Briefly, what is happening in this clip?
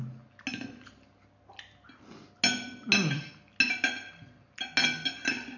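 Metal knife and fork clinking and scraping on a ceramic plate in irregular bursts as food is cut up and picked off it, each clink ringing briefly.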